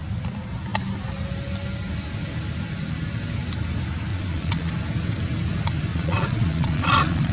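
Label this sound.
leaf rustling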